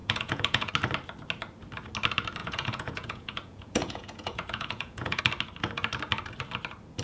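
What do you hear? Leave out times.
Fast typing on a custom 60% mechanical keyboard with Novelkeys x Kailh Cream linear switches on an aluminium plate in a bamboo case: a dense run of keystroke clacks broken by a few brief pauses. The stabilized keys are a bit rattly.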